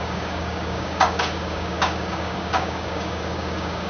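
Four sharp clicks and taps in about a second and a half as cable connectors are handled and plugged in at the back of home-theater equipment, over a steady low hum.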